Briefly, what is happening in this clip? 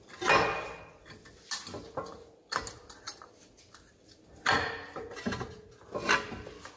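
New brake pads' metal backing plates clicking and knocking against a Mercedes brake caliper as they are pressed into place by hand: about five sharp knocks.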